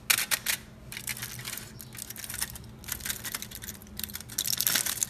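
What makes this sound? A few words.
foil and paper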